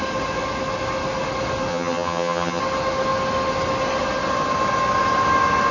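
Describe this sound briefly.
Steady hum of factory machining machinery, including CNC cylindrical grinding machines for motor shafts, with a couple of held whining tones over a noisy bed.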